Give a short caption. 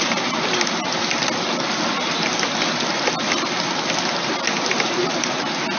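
Steady rain falling, with scattered sharp drips and taps.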